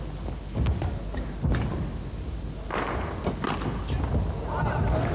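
Badminton rally: racket strings striking the shuttlecock and players' shoes thudding on the court, a series of sharp knocks roughly a second apart. A murmur of voices from the hall rises near the end.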